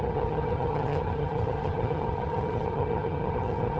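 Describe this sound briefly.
Viseon LDD 14 double-decker coach heard from inside while under way: a steady engine drone with road and tyre rumble, holding an even speed with no gear changes.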